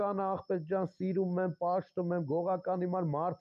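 A man talking fast and continuously in Armenian, over a faint steady high-pitched tone.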